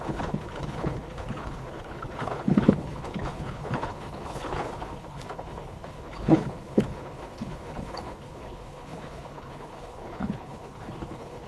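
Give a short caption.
Car cabin noise while driving slowly over a rough dirt track: a steady low rumble from the engine and tyres, with occasional sharp knocks and rattles as the car jolts over ruts.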